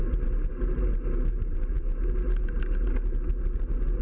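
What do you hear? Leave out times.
Wind buffeting the microphone of a handlebar-mounted camera, with tyre and road noise, as a road bike rides off from a standstill.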